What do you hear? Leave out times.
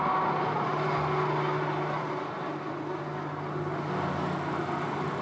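Old electric rack-railway railcar of the Stuttgart Zahnradbahn running.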